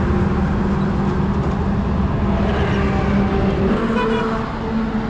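Motorcycle engine running steadily under wind and road noise from passing traffic, easing off as the bike slows to a stop. A short high beep sounds about four seconds in.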